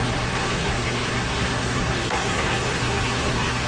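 Chicken deep-frying in a pot of canola oil: a steady bubbling sizzle, with pork chops pan-frying alongside. A single sharp clink about two seconds in, as metal tongs touch the pan.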